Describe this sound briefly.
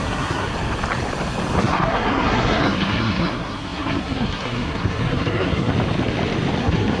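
Wind buffeting an action camera's microphone while riding a BMX bike along a paved street: a steady, low rushing noise with no pauses.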